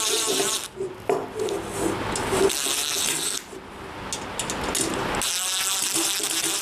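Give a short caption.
Cordless drill/driver running in short bursts, driving small screws into the plastic dust-collection box, with clicks and clatter of screws and plastic parts being handled.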